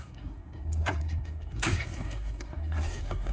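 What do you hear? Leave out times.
A dog chewing raw chicken on the bone, with scattered wet chewing clicks and a few sharper crunches.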